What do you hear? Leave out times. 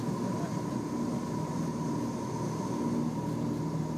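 Cessna 404 Titan's twin turbocharged piston engines and propellers droning steadily, heard from inside the cockpit on final approach.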